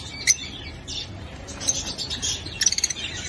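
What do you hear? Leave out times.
Small caged parrots, lovebirds among them, chirping in an aviary: scattered sharp, high chirps.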